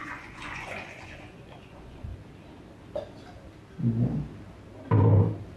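Vodka poured from a bottle into a small metal jigger, a splashing pour lasting about two seconds. A sharp knock follows a little later, then two short low voice-like sounds near the end.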